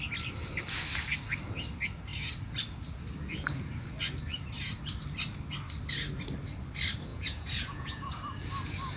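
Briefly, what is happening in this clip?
Wild birds chirping and calling in short, scattered notes.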